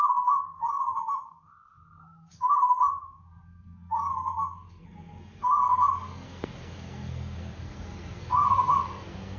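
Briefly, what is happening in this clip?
Local Javanese zebra dove (perkutut) cooing in its cage: a series of short coo phrases, about six of them, each a quick run of notes.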